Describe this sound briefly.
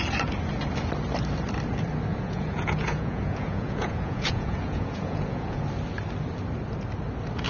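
Wet cat food being shaken and tipped out of an opened metal pull-tab can into paper trays.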